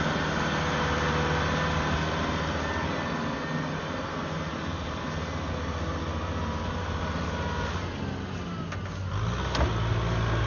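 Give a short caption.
Kubota M6040SU tractor's diesel engine labouring as it pulls a trailer loaded with rice sacks through deep mud, its rear wheels spinning. The engine note rises and falls several times.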